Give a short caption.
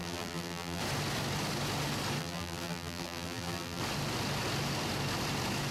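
Vintage Allis-Chalmers All-Crop self-propelled combine harvesting wheat: its engine and threshing machinery running steadily at a constant low hum with a wide mechanical rush over it.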